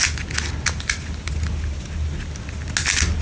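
Small plastic mini 3x3x3 picture cube clicking as its layers are turned by hand. There is a quick run of clicks at the start, a quiet stretch, then another cluster about two and a half seconds in.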